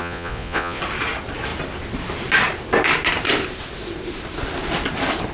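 Puppies scuffling over a fabric frisbee on a tile floor: scattered scrapes and short knocks, with a few louder ones about two and a half to three and a half seconds in and again near the end.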